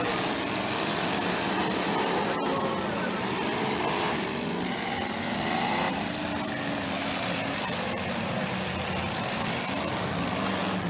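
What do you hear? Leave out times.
Several demolition derby cars' engines running and revving at once, their pitch rising and falling again and again.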